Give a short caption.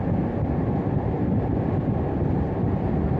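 Steady low rumble of boat engines over water, with some wind on the microphone; it keeps an even level with no distinct events.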